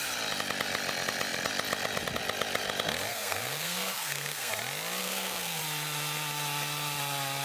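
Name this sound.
chainsaw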